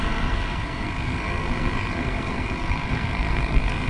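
Wind buffeting the microphone as an irregular low rumble, with a faint steady high whine underneath.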